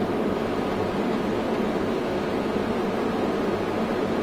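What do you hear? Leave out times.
Steady, even whir and hiss of a running 1981 Quantel DPB-7001 Paintbox's equipment cooling, with a faint steady hum and no change throughout.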